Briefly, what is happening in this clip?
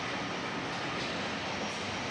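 Class 504 electric multiple unit running into a station platform and braking.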